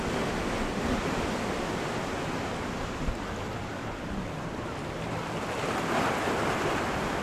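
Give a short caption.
Water rushing from the inlet's waves and the wake of an 80-foot Viking sportfishing yacht running past at speed, with wind buffeting the microphone.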